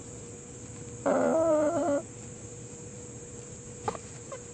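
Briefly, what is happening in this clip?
Foraging Barred Plymouth Rock and Hamburg hens.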